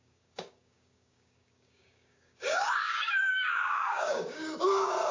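A young man screaming loudly in comic pain from burning himself with a hot clothes iron pressed to the shirt he is wearing, the pitch wavering; the scream starts about two and a half seconds in. A single sharp click comes about half a second in.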